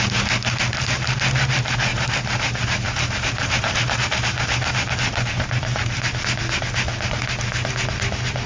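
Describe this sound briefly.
Fingers rubbing and kneading through a person's hair and scalp right at the microphone: a steady, crackly rustling.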